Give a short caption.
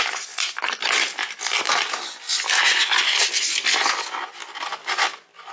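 Folded paper instruction leaflet being unfolded and handled, crinkling and rustling in two long stretches of crackly noise.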